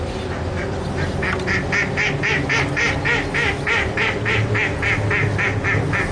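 A waterbird calling in a rapid, even series of about twenty short, harsh quack-like notes, about four a second, starting about a second in.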